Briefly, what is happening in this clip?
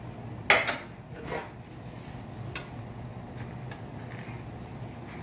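Slotted metal spatula clinking and knocking against a metal roasting pan a handful of times.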